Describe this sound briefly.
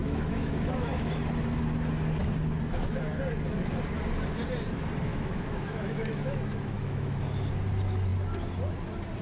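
Minibus engine running with road noise, heard from inside the cabin; the engine note shifts up and down as the bus slows and picks up speed.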